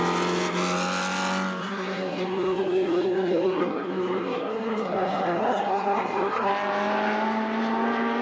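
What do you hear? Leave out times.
Ford Cosworth DFL 90° V8 of a Tiga GC289 Group C2 racing car running hard on track, its pitch climbing as it accelerates.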